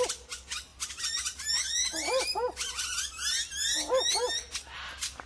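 Barking owl giving its double 'woof-woof' bark three times, about two seconds apart, each note rising and falling in pitch; the recordist takes it for a call to a mate. Other birds chirp and call high in the background.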